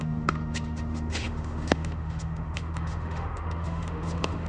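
Pickleball paddles hitting a plastic ball: sharp pops, the loudest about two seconds in, with many fainter pops from other games. A low steady hum runs underneath.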